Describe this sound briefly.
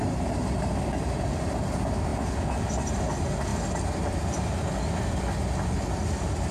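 Freight train's tank cars and boxcars rolling past, a steady, unbroken noise of steel wheels on the rails.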